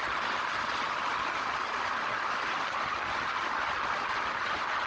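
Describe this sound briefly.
Express passenger train running at speed, heard from an open coach door: a steady rush of wind and wheel-on-rail noise with irregular knocks.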